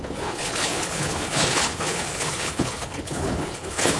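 Fleece blankets rustling and brushing as a blanket-wrapped doll is pushed further into a box, in irregular soft swishes with the fullest one about halfway through.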